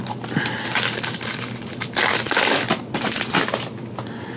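Foil wrapper of a Topps Chrome trading-card pack being torn open and crinkled in a run of bursts, loudest about two seconds in, stopping about a second before the end.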